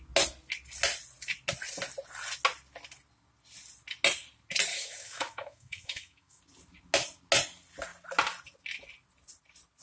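A large spoon stirring and tossing shredded cabbage and carrot in a glass bowl to mix in the vinegar: irregular sharp clinks of the spoon against the glass among wet rustling of the vegetables.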